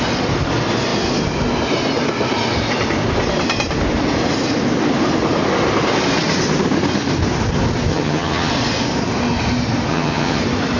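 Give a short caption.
BNSF train rolling past: a steady rumble of passing cars, with a repeated clickety-clack of steel wheels over the rail joints.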